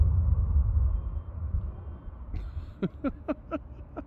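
Jet truck's jet engine running in afterburner: a loud, deep rumble that dies away about two seconds in.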